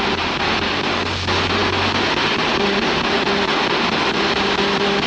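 Ghost-box radio sweeping through stations: loud, steady static hiss broken by short chopped fragments of radio tone and sound. The investigator takes the fragments for a spirit voice answering 'will they help you'.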